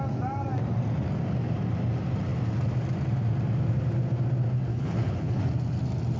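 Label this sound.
race car engine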